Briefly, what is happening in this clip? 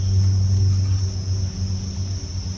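Insects chirring steadily at a high pitch.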